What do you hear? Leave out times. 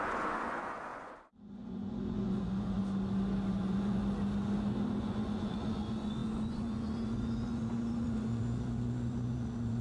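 Cabin noise of a Boeing 717 landing, its rear-mounted Rolls-Royce BR715 engines running with a steady low hum and a faint high whine that slowly rises and falls.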